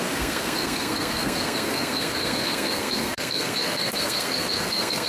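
Rural outdoor ambience with a steady run of short, high-pitched chirps at one pitch, about six a second, starting about half a second in.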